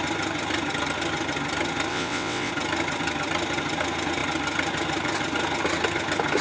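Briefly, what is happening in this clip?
A Farmall tractor engine runs steadily, driving a 1.5 hp Sattley hit-and-miss engine by V-belt to turn it over. Three sharp cracks cut through.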